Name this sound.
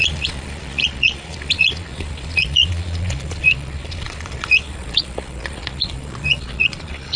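chick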